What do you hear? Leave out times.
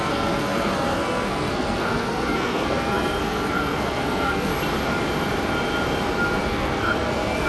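Steady airport apron noise: a continuous hum and whine of idling aircraft engines.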